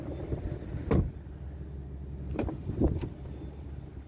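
A 2014 Jeep Cherokee's door slammed shut about a second in, followed by a few lighter clicks and knocks, as of a door latch and handle being worked.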